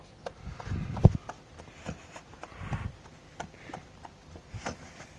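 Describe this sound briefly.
Irregular clicks, taps and rustles from a 16½-year-old spayed Samoyed in a seizure, its body and legs moving against the wooden floor under a restraining hand.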